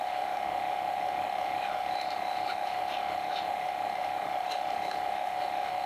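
A steady hum with a fixed tone runs throughout, with faint, scattered small crackles as crispy fried chicken is pulled apart by hand.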